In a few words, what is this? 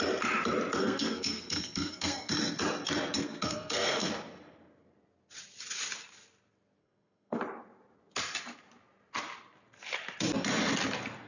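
frost scraping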